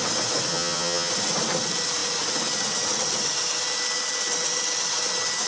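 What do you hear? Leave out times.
Handheld power tool running steadily at high speed with a thin high whine, being used to free a stuck clutch pivot.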